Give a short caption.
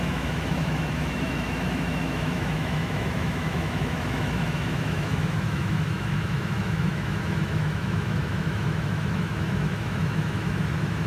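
Aircraft ground air-conditioning unit running steadily: an even, loud low machine hum with a faint high tone on top.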